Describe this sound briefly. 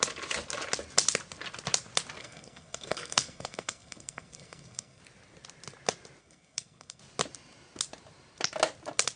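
Plastic meat package crinkling as it is opened and ground moose meat is squeezed out of it into a stainless steel mixing bowl, with many small irregular clicks and knocks of handling.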